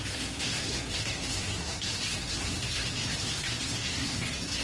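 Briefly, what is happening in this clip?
Steady rain falling: an even, dense hiss of drops, with a few single louder drops standing out now and then.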